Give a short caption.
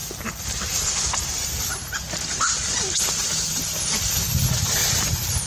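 Rustling and scattered clicks in dry leaf litter, with a few quick high-pitched squeals from macaques that fall sharply in pitch.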